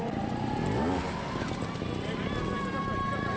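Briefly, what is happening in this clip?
Sherco trials motorcycle engine blipped in short revs that rise and fall in pitch as the bike is hopped and balanced across rocks, with a voice over the arena loudspeakers running alongside.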